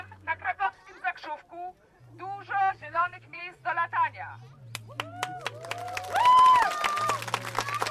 Kraków, Zakrzówek
Modraszkowy Zlot na Zakrzówku / environmental protest against developing one of the most beautiful green areas in Kraków into a gated community for 6000 inhabitants.
Kraków, Poland, 5 June 2011